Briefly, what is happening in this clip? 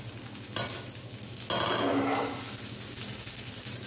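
Boiled taro root pieces (arbi) sizzling in oil in a nonstick pan, with a steady frying hiss.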